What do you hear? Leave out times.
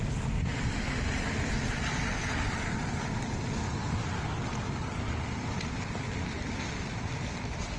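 Steady rain hiss over a wet street.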